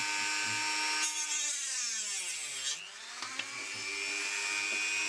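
Rotary tool with a small cutting disc running at high speed with a steady whine. Partway through, the disc grinds on metal spring strip in a rough burst of about a second and a half. The motor pitch drops steeply and then rises back to full speed.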